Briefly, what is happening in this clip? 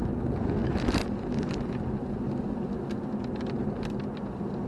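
A car driving, with steady engine and road rumble.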